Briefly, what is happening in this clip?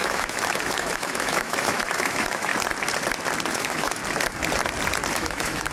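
Large crowd applauding steadily, a dense patter of many hands clapping at once.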